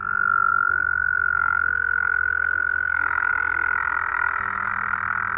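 A frog calling in one long, steady, unbroken note held for about six seconds, growing fuller about halfway through.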